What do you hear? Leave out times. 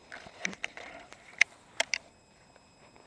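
A small dog sniffing and scuffling as it noses a ball about on grass.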